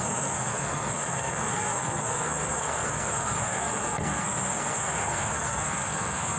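Crickets singing in a steady, unbroken high-pitched chorus, with a single sharp click about four seconds in.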